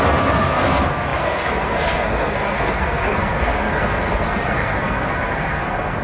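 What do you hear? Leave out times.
Electric locomotive horn sounding as the train passes.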